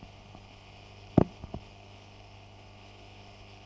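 Steady electrical mains hum, with a few faint clicks and one sharper knock about one and a half seconds in.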